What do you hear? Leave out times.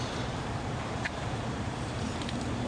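Traxxas TRX-4 Sport RC crawler driving over wood-chip mulch: its electric motor and drivetrain running steadily, with a few sharp clicks from the tyres on the chips.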